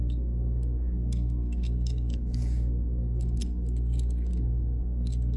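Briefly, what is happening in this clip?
A steady low hum runs throughout, with faint, scattered light clicks from a small Hot Wheels toy car being turned over in the fingers.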